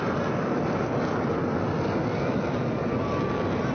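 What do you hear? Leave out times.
Aircraft flying over, its engine noise loud and steady throughout, with crowd voices underneath.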